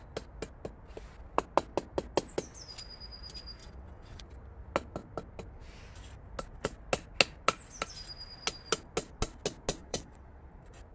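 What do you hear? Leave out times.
Blacksmith's hand hammer striking red-hot file steel held in tongs on an anvil.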